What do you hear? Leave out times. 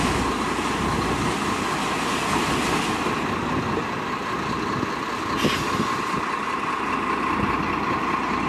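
Tipper semi-trailer dump truck running with its body raised while a load of soil slides out.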